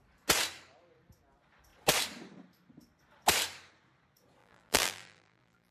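Tippmann M4-22 .22 LR semi-automatic rifle firing four single shots, evenly paced about one and a half seconds apart, each with a brief echoing tail.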